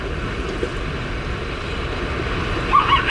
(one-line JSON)
{"title": "Mexico - Elephant seals ...", "date": "2005-03-28 10:00:00", "description": "San Benitos Oeste Island ... Isla San Benito ... elephant seal mothers and pups loafing on rocky inlet ... handling noises and breaks ... Telinga ProDAT 5 to Sony Minidisk ... sunny warm clear morning ...", "latitude": "28.29", "longitude": "-115.54", "altitude": "11", "timezone": "America/Tijuana"}